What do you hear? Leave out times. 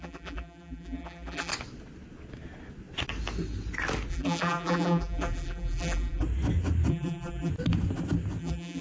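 Soft slime being pressed and squished, with dense sticky clicks and crackles.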